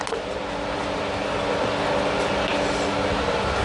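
Steady hum of the brewery's clean-in-place pump running, loud enough to drown out talk. An aluminium can being handled on a bench gives two sharp clicks about a quarter second in and a fainter one near three seconds.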